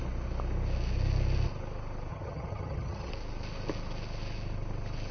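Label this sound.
vehicle engine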